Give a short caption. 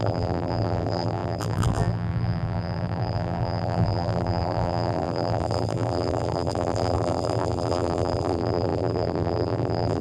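Crickets chirping in a steady, rapid pulse over a low steady hum.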